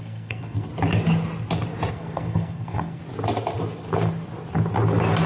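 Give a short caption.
Light, scattered clicks and taps from handling multimeter probes, a power cord's plug and a pair of wire cutters, over a faint steady hum.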